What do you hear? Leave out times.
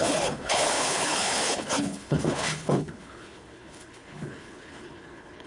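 Hand plane shaving the face of a wooden frame strip in a series of quick repeated strokes.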